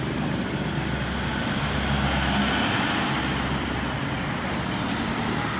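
Steady road-traffic noise with a low rumble, swelling about one and a half seconds in as a vehicle passes close by, then easing.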